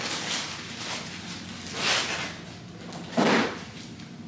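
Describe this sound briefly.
Handling noises while packing.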